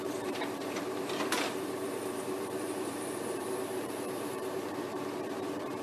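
Index B30 automatic screw machine running with a steady mechanical hum, a sharp click about a second in, and a faint high whine that fades out past the middle.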